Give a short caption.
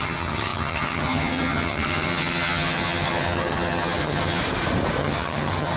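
Twin-engine jet airliner passing low overhead on approach to land, gear down.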